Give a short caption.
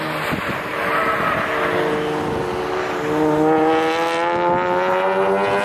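Cars at speed on a track course, their engines revving up through the gears: the pitch climbs, drops back at each shift and climbs again.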